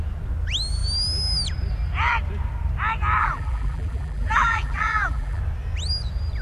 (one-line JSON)
{"title": "Back Ln, York, UK - Ryedale Show ... sheepdog trials ...", "date": "2017-07-25 11:30:00", "description": "Sheepdog trials ... open lavalier mics clipped to sandwich box ... plenty of background noise ...", "latitude": "54.25", "longitude": "-0.96", "altitude": "50", "timezone": "Europe/London"}